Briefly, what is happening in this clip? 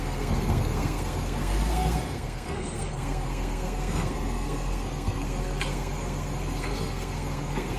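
Side-loading garbage truck's diesel engine running steadily while its automated arm grabs wheelie bins, lifts and empties them into the hopper and sets them back down.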